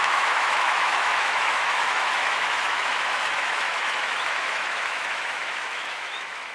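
Crowd of spectators applauding at a race finish line, a dense, steady clapping that fades out near the end.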